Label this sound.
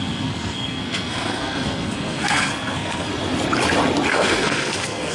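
water splash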